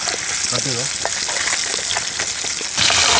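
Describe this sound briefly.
Masala-coated fish frying in oil in a pan over a wood fire.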